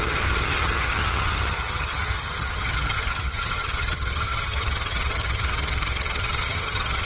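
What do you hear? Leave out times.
Racing kart engine running hard on the track, heard from a camera mounted on the kart, with a steady low rumble underneath.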